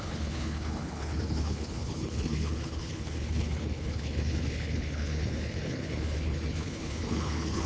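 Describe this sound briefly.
Combine harvester's diesel engine running steadily while it cuts standing paddy, a constant hum over a heavy low rumble.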